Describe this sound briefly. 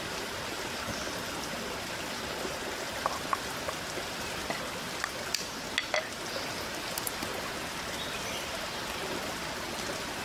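Creek water running steadily, with sharp taps in small groups as duck eggs are knocked against the rim of a clay dish to crack them open.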